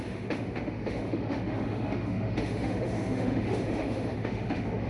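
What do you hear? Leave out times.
Moving passenger train heard at the open gap between two coaches: a loud steady rumble of wheels running on the rails, with scattered sharp clicks and rattles.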